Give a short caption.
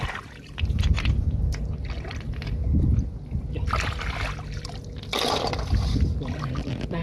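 Hands groping and splashing in shallow muddy water, with small scattered splashes and sloshes.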